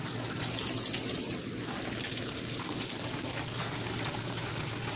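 Fish frying in a pot of hot oil: a steady sizzle with scattered faint pops.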